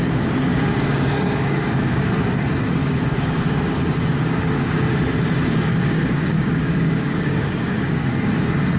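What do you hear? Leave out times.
Forage harvester and tractors running steadily while chopping maize, a continuous heavy machinery hum with no breaks.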